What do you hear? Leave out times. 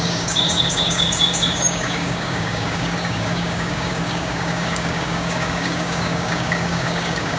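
Steady rain falling, with a steady low hum underneath.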